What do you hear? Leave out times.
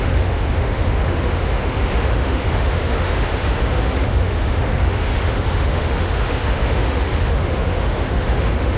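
Steady outdoor noise of wind and sea surf.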